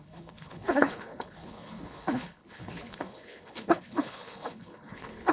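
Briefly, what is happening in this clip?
Irish Wolfhound puppy suckling from a feeding bottle.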